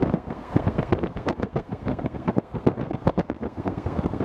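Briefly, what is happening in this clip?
Electric commuter train running at speed, heard from inside the carriage: a steady, loud rumble and rapid rattle of wheels on track.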